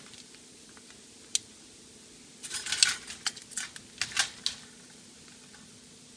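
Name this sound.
parrot bathing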